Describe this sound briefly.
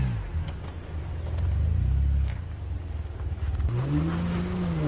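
Off-road Jeep Wrangler JK engines revving up and down under load as the Jeeps crawl up a steep, muddy trail. The engine note swells and falls again and again and changes abruptly several times.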